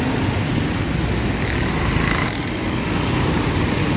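Street traffic dominated by the small engines of auto-rickshaws and motorcycles running close by, a steady rumble with no letup.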